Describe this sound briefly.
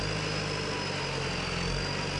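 Nissan TD27 2.7-litre four-cylinder turbo diesel engine idling.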